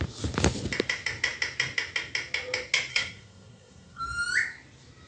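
Alexandrine parakeet cracking and nibbling food with its beak in a quick run of clicks, then a rapid string of pulsed chattering notes for about two seconds. A short rising whistle follows near the end.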